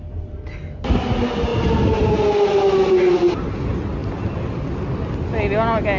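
London Underground train at a platform, its motor whine falling in pitch as it brakes, over a rumble of running noise, until it cuts off sharply about three and a half seconds in. A voice is heard near the end.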